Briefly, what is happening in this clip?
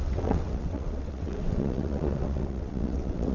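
Rain falling steadily on a wet street.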